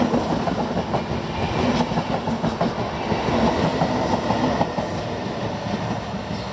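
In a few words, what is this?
train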